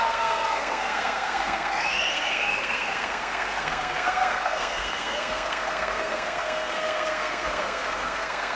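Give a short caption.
Concert hall audience applauding steadily.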